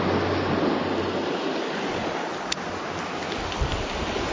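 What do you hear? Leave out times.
Steady rushing of a shallow river flowing over rocky riffles, with low gusts of wind buffeting the microphone from time to time.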